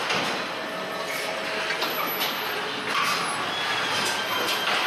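Car assembly-line noise: a steady mechanical hum with sharp clanks and clicks from tools and fixtures, the loudest clank about three seconds in.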